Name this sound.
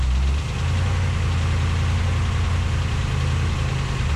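car engine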